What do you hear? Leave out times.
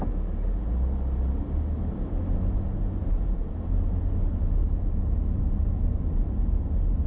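A car's engine and road noise as a low rumble inside the cabin, picked up by a dashboard camera, as the car pulls away from a stop and gathers speed.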